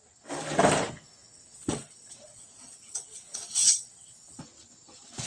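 Rustles and small knocks from handling a plastic-wrapped cardboard box, in short separate bursts: a longer rustle about half a second in, a few light clicks, and another rustle near the end.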